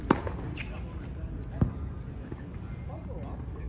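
Tennis ball struck by rackets in a practice rally: two sharp hits about a second and a half apart.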